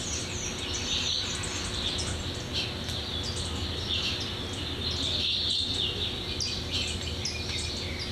Soundscapes > Nature
6AM California Birdsong
recorded in the early morning with a couple of Primo EM272s thru an H4- cleaned up with a little bit of EQ and compression to reduce the sharpness!
ambiance, ambience, ambient, atmosphere, background, background-sound, binaural, birds, field-recording, general-noise, nature, soundscape